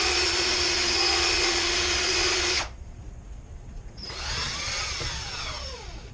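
Cordless drill spinning a mixing paddle in a can of Flex Seal liquid rubber. It runs steadily and stops suddenly about two and a half seconds in. After a short pause it gives a longer burst whose whine rises and falls, then a few short trigger pulses that wind down.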